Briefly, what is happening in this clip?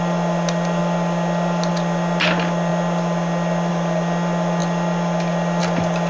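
Steady electrical buzzing hum with a low tone and overtones.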